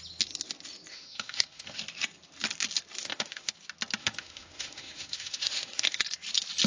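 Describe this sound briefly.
Dry black radish seed pods crackling and snapping as they are crushed by hand over a bucket.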